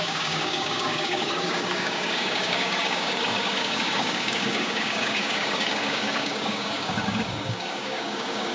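Concealed toilet cistern flushing: water rushing steadily through the newly replaced flush valve. The valve then drops back and shuts, and the cistern starts refilling, showing the flush now resets properly.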